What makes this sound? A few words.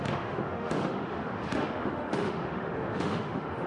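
fireworks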